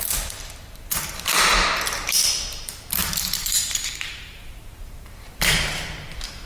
Sound effects > Objects / House appliances
Our apartment door opening and closing
doors, door, lock, closing, apartment, opening